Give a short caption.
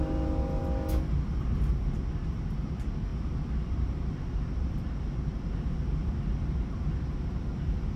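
Commuter train horn sounding the grade-crossing pattern: two long blasts, a short one and a final long one, a multi-note chord heard from inside a passenger car. Under it the steady rumble of the train's wheels on the rails at speed runs on after the horn stops.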